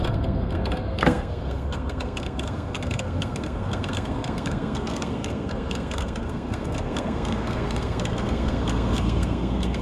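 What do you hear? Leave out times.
Cero electric cargo bike being ridden over city pavement: steady low rushing of wind on the microphone and tyre noise.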